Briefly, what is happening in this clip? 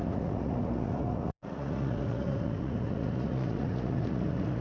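Zero-turn riding mower's engine running steadily at mowing speed with the blades cutting grass, a constant low hum.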